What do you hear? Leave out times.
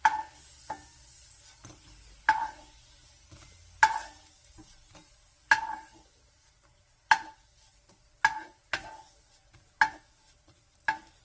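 Wooden spatula knocking against a glass bowl and nonstick pan as fried garlic cloves are scooped out and dropped into the bowl: about ten separate taps, each ringing briefly.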